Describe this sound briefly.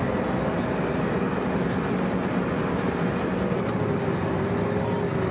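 T-55 tank's V-12 diesel engine running and its steel tracks clattering as it drives across rough ground: a loud, steady rumble with a faint wavering whine.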